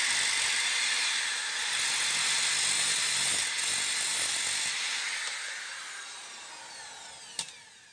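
Corded electric drill spinning a small abrasive cut-off disc against a steel nail, grinding loudly for about five seconds. It then winds down with a falling whine as the disc spins to a stop, with one sharp tick near the end.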